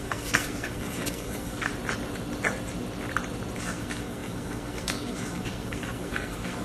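Cat chewing wet food from a metal bowl: irregular small wet clicks and smacks of its jaws, a few a second, over a steady low hum.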